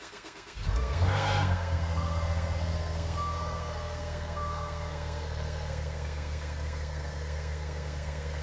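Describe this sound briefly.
Maserati Ghibli SQ4's twin-turbo V6 cold start.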